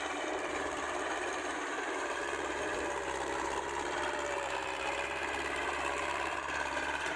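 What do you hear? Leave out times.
Massey Ferguson 135 tractor engine running steadily while the tractor works, growing gradually louder as it draws closer.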